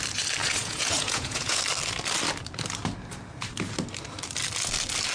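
Foil trading-card pack wrapper being torn open and crinkled by hand: faint, scattered crackling and tearing that grows sparser and quieter partway through.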